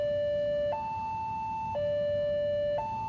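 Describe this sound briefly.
Railway level-crossing warning alarm sounding from the loudspeaker on the signal post.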